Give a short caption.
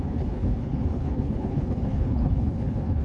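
Steady engine and tyre rumble heard inside a vehicle's cabin at motorway speed.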